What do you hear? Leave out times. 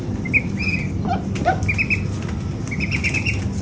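Young white ducks peeping with short, high calls repeated at irregular intervals while they peck at watermelon, with light pecking clicks.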